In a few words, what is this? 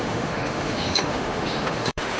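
metal parts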